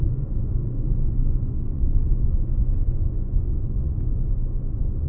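Toyota RAV4 on the move: a steady, low road and engine rumble.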